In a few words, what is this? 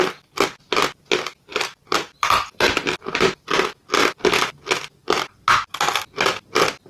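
chewing chalk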